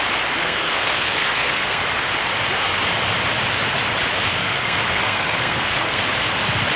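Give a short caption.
Steady water ambience: an even rushing hiss of running water with no separate splashes or drops, unchanging throughout.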